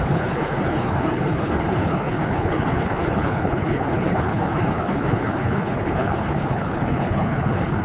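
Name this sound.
river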